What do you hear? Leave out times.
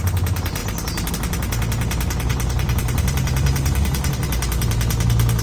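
Suction pool cleaner and its pool pump running: a steady low hum with a fast, even ticking.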